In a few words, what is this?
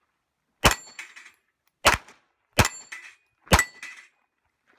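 pistol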